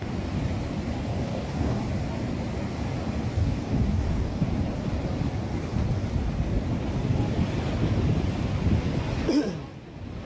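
Sea surf surging and washing through a narrow channel between lava rocks: a steady rushing wash of breaking water. It briefly drops away about nine and a half seconds in, then resumes.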